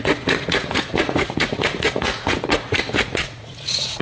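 Hand pepper mill grinding black pepper: a quick run of dry clicks at about five a second as the mill is twisted, stopping a little before the end.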